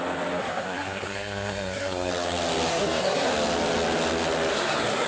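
Speedway bikes' 500 cc single-cylinder methanol engines racing flat out. The engine note rises and grows louder about halfway through as the riders pass close by.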